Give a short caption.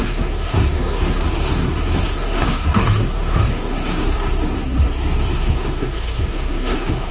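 Minced meat and onions sizzling in hot fat in a stainless steel pot while a wooden spatula stirs and breaks up the meat. The spatula knocks against the pot now and then, about five sharp taps.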